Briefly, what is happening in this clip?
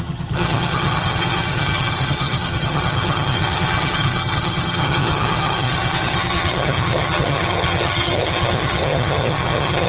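An engine running steadily at an even speed, a low pulsing rumble with a steady hum above it.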